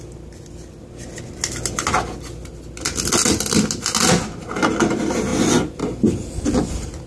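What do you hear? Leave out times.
Velcro tearing apart in several short, rasping rips as a plastic toy knife cuts velcro-joined plastic toy food, with light clicks and taps of hard plastic pieces against the counter.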